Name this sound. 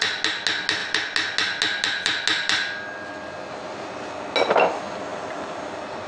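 ratchet wrench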